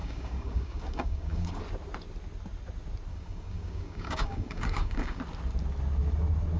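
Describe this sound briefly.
Scissors working at the packing tape on a cardboard parcel box.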